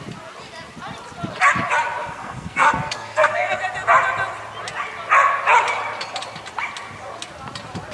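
A dog barking repeatedly, about six short barks roughly a second apart.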